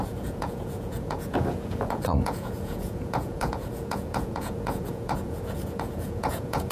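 Chalk writing on a chalkboard: a quick, irregular run of short taps and scratches as each stroke is made, stopping near the end.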